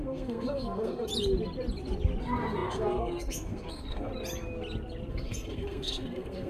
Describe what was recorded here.
Recording made at the weekly Sunday bird market which has been happening at this location since 1808. At the time of recording it was still known as 'Le Marché aux fleurs et aux oiseaux' until it was changed on the 7th June 2014 to 'Le Marché aux fleurs Reine Elizabeth II' after Queen Elizabeth's state visit.